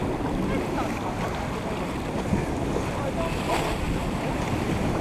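Wind buffeting the microphone over water splashing and rushing along the hull of a sailboat under way.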